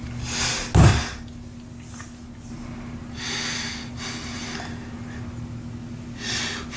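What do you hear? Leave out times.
A person breathing heavily, with about half a dozen separate sharp breaths, over a steady low hum.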